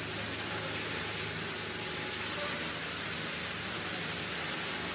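DG65-II twin-screw food extruder line running steadily: a constant machine hum with a high, unwavering whine over it.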